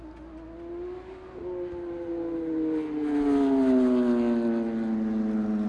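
A sportbike engine held at high revs passes by at speed. Its note steps up once, then slides steadily down in pitch as the bike goes past, loudest about four seconds in.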